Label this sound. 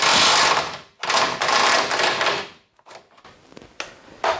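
impact wrench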